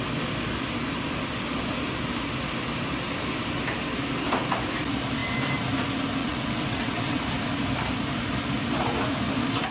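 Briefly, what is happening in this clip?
Steady commercial-kitchen noise: a constant hum and hiss of cooking equipment, broken by a few sharp clicks and clinks of utensils.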